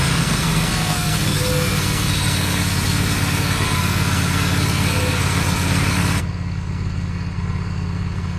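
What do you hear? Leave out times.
Wood-Mizer LT15 portable sawmill running steadily, its engine driving the band blade through a pine log.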